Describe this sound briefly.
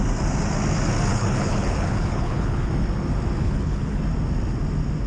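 Wind buffeting the microphone of a camera riding on a moving bicycle, with road and tyre noise underneath.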